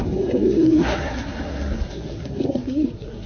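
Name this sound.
pigeon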